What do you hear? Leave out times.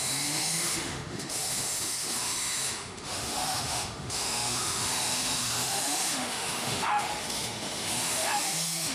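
Radio-controlled buggy's small two-stroke engine revving up and down as the car drives, its pitch rising and falling again and again.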